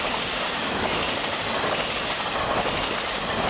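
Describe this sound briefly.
Double-stack intermodal freight cars rolling past fast and close: a steady loud rush and rumble of steel wheels on rail, with a regular clickety-clack of wheels crossing rail joints.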